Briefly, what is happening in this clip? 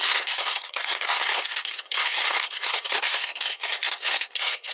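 Plastic packaging crinkling and crackling as it is handled and opened: a dense, near-continuous run of sharp crackles with brief pauses.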